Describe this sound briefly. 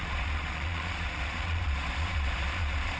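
2009 Kawasaki KLR 650 dual-sport's single-cylinder engine running with a steady low rumble under wind and road noise, growing gradually louder as the bike picks up speed.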